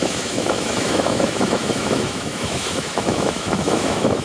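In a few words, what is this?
sailboat wind and water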